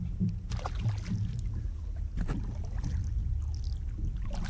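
Kayak being paddled: a few splashes of the paddle in the water over a steady low wind rumble on the microphone.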